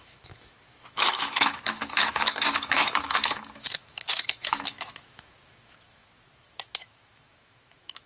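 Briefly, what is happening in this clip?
Clear plastic blister packaging crinkling and crackling as it is handled and opened, with scattered clicks and taps of the plastic cutter pieces.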